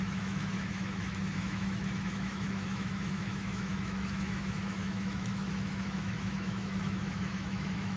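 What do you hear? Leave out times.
Steady machine hum with an even hiss underneath, unchanging throughout, like a fan or motor running in the kitchen.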